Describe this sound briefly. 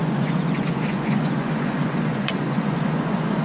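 Steady low rumble over calm lake water, broken by three sharp clicks or taps.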